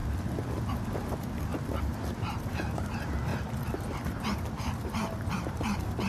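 Pug panting hard in a quick, even rhythm of about four breaths a second, growing stronger in the second half.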